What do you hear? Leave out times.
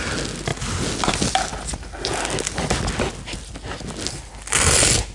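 Nylon webbing of a two-point rifle sling rustling and rasping as it is pulled through its length adjuster, with small clicks from the sling hardware and rifle.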